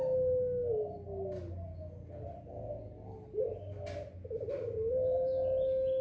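Puter pelung, a long-voiced domestic Barbary dove, cooing: a long held note that drops and falls away about half a second in, a couple of short notes, then a second long held coo beginning about four and a half seconds in.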